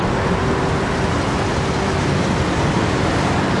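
Steady outdoor traffic noise: an even, unbroken rushing hiss, with a faint steady hum during the first half.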